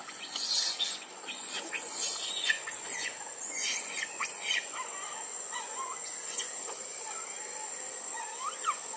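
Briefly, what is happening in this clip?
Outdoor animal sounds in the trees.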